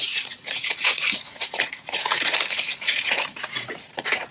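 Paper banknotes rustling and crinkling as a stack of cash is handled and sorted, near-continuous with a brief pause near the end.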